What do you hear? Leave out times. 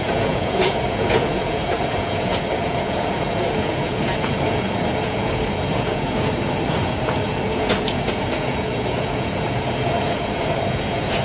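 Steady mechanical rumble with a constant hum, and a few faint clicks.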